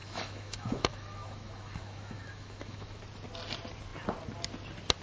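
Syrian hamster's feet pattering and scratching as it scurries over a sofa, with a few sharp clicks, over a steady low hum.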